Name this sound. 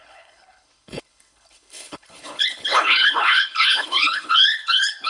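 animal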